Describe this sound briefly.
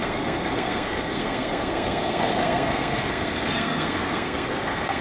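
Red articulated Tatra KT4 trams running on the rails through a street junction, mixed with steady road traffic.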